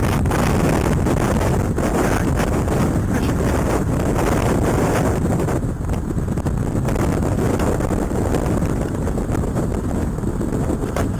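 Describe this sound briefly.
Strong storm wind buffeting the microphone in a loud, steady low rumble, over the wash of rough, wind-driven waves.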